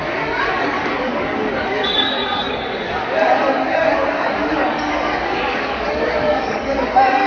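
Futsal ball being kicked and bouncing on an indoor court, with one sharp kick near the end standing out, among voices that echo in a large gymnasium.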